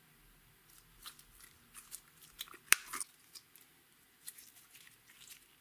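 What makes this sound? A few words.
beads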